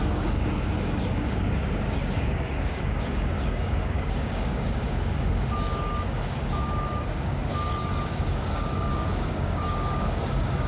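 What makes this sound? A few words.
semi-truck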